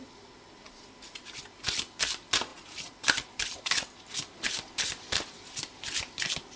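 A deck of tarot cards shuffled by hand: a run of quick strokes, about three a second, starting about one and a half seconds in and stopping near the end.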